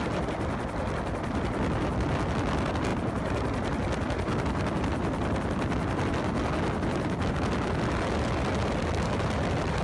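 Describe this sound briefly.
Loud, steady helicopter noise heard from aboard, with wind buffeting the microphone.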